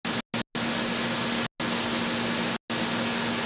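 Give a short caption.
Hurricane wind rushing as a steady, loud noise, broken several times by brief dropouts where the sound cuts out completely.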